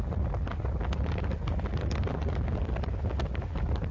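Strong storm wind from a tornado buffeting a phone's microphone: a loud, steady low rumble with dense crackling over it.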